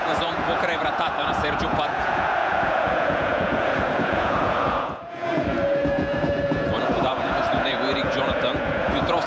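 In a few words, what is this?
crowd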